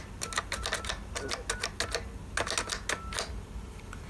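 Push-buttons of a Western Electric 2500DM Touch-Tone keypad being pressed one after another, giving a quick, irregular series of crisp plastic clicks, a few followed by a faint short tone. The loudest presses come near the end.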